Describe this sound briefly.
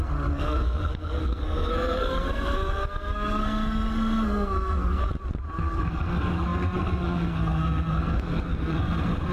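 125cc two-stroke TaG kart engine, heard onboard at racing speed.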